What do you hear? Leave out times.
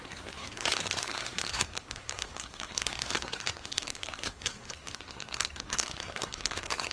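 Plastic packaging bag crinkling and crackling in irregular bursts as a folded fabric photography backdrop is handled and pushed into it.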